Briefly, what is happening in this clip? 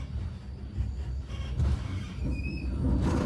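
Wiener Linien tram running on its rails: a steady low rumble.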